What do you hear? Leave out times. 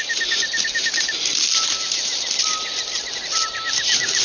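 Forest ambience with birds calling.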